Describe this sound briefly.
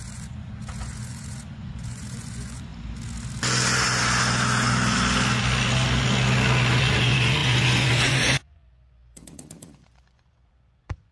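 German Leopard 2 tanks on the move.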